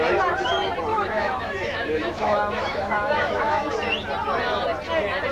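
People talking in conversation, with voices overlapping; the words are not clear.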